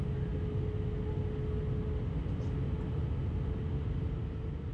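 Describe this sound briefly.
Airbus A319 cabin noise at low altitude on the approach: the steady low rumble of the jet engines and airflow.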